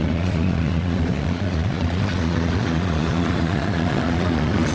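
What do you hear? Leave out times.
Oliver farm tractor's diesel engine running hard under full load while dragging a weight-transfer pulling sled.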